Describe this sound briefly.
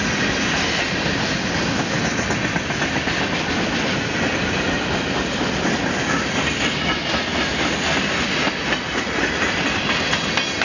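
Freight cars of a long, slow manifest train rolling steadily past: steel wheels running on the rails with a continuous rumble and many rapid clicks as the wheels cross rail joints.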